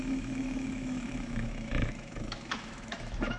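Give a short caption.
Steady humming rumble of a bicycle rolling through a long concrete tunnel, the tyre and drivetrain hum wavering slightly in pitch with speed and echoing off the tunnel walls.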